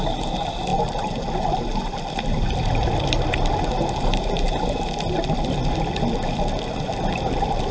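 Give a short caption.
Steady underwater wash of water noise picked up by a diving camera in its waterproof housing, strongest in the low range and even in level throughout.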